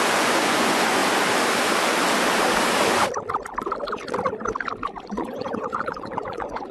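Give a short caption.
Steady rush of an underground river echoing in a marble cave.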